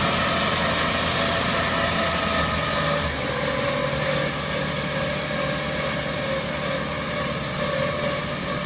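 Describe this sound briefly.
Engine of a farmer-built straw-gathering machine, converted from an old combine harvester, running steadily as the machine travels.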